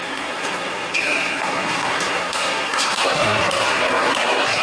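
Table tennis rally: the ball clicking back and forth off the bats and table at an irregular pace. From about three and a half seconds in, spectator voices rise under the clicks.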